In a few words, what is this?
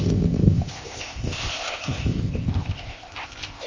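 water splashing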